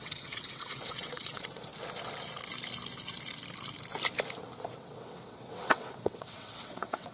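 Muddy water sloshing and gushing in a bucket, tipped and stirred by hand, for about four seconds, as a freshly caught eel is put in with the others. Then the water settles and a few short sharp clicks follow.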